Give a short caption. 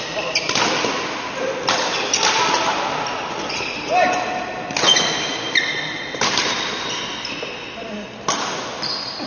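Badminton rally in a large indoor hall: repeated sharp racket strikes on the shuttlecock and footfalls, mixed with short high squeaks of court shoes on the floor.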